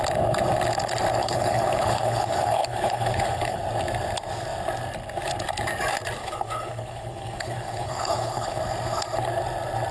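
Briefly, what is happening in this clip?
Steady riding noise from a mountain bike on a dirt trail, heard on a camera mounted on the bike: wind rushing over the microphone, tyre rumble and small knocks from the bumpy ground.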